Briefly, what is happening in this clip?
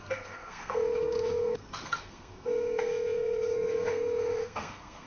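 Ringback tone of an outgoing call heard through a smartphone's loudspeaker.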